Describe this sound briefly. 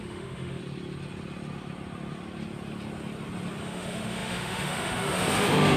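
A passing motor vehicle over a steady low engine-and-traffic hum.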